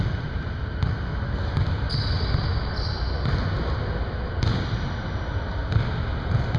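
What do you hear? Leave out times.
Basketballs bouncing on a hardwood gym floor, with dribbles and thuds coming irregularly throughout, over the steady hum of a large gym. Short high squeaks come now and then.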